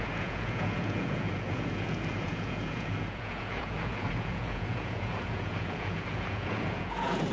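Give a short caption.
Steelworks noise: a dense, steady roar and rumble with a low hum underneath, as molten steel is handled and poured into ingot moulds.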